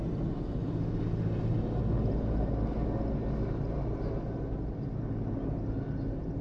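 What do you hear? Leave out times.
Air force helicopter carrying a slung water bucket flying over the city, its rotor and engines a steady low drone that slowly fades as it moves away.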